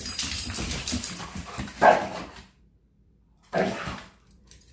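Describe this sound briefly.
Two dogs, a German Shepherd and a Shiba Inu, playing with barks.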